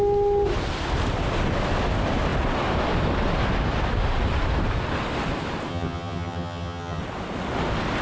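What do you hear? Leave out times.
Surf washing against jetty rocks, with wind buffeting the microphone.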